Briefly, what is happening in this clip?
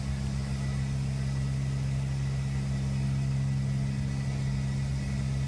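Cabin drone of an LC-130 Hercules ski plane's four turboprop engines and propellers heard from inside the cargo hold.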